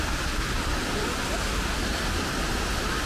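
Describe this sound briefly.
Steady rush of falling water: an even hiss with a low rumble underneath, unchanging throughout.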